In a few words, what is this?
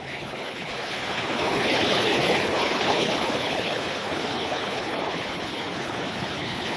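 ocean waves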